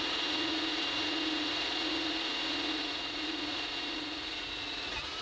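Milwaukee M18 FUEL brushless cordless drill spinning up with a quick rising whine, then running at a steady pitch as its high-speed-steel bit drills into thick steel plate. The pitch drops near the end as the drill begins to slow.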